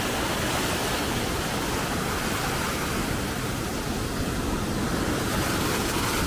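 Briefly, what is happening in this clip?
Heavy surf rushing and washing up the shore in a continuous roar of foam and water.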